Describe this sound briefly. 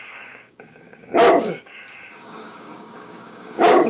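Pet dog barking.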